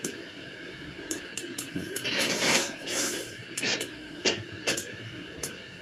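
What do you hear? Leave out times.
Computer mouse clicks, a dozen or so at irregular intervals, as control points are selected and dragged.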